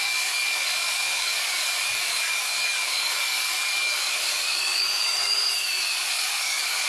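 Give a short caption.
Makita 9741 wheel sander running under load, its abrasive wheel scouring the weathered surface of an old Douglas fir log. A loud, steady high whine over a rough scrubbing noise, the pitch rising and falling slightly a few times as the wheel is pressed into and eased off the wood.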